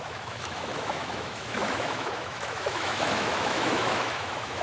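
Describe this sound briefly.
Ocean waves breaking and washing up on a beach.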